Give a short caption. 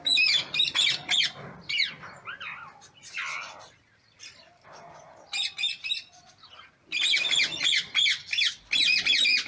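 Rose-ringed (Indian ringneck) parakeets calling in the nest box during formula feeding.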